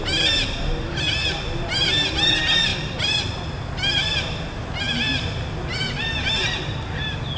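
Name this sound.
animal call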